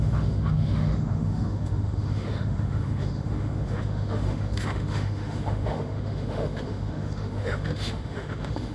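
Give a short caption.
A Boerboel and a Serbian Defense Dog play-fighting, making short, scattered growls and grunts as they wrestle. A steady low hum and a faint, regularly repeating high chirp run underneath.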